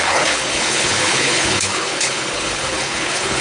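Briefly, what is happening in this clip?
Steady hum of commercial kitchen ventilation.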